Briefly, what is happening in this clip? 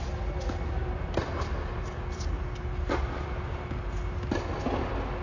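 Tennis ball being struck by racquets and bouncing in a rally on an indoor court.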